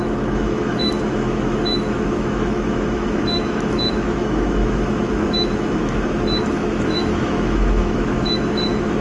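Photocopier touchscreen control panel beeping as its on-screen keys are tapped: about a dozen short, high key-press beeps at irregular intervals, over a steady low hum.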